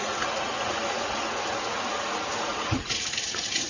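Water running from a newly installed kitchen faucet into a stainless steel sink as it is test-run, first through the sprayer head as a spray, then switched to a steady stream about three seconds in.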